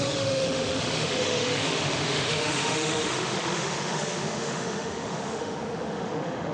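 Loud, steady roar of a large engine, with a faint tone that slowly falls in pitch, easing off slightly in the second half.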